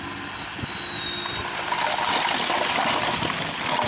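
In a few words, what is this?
bulldozer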